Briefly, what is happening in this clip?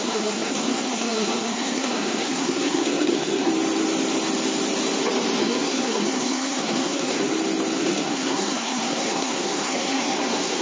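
Plastic recycling machinery running steadily: a loud, even hiss over a steady hum.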